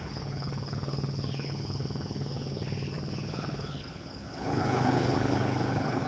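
A motor hums steadily under a steady high-pitched whine, with a few short chirps; about four and a half seconds in, the sound gets louder and fuller.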